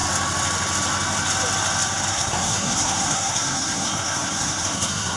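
Tractor-driven wheat thresher running steadily: the tractor engine's drone under the thresher's whirring and hiss, with a thin steady whine.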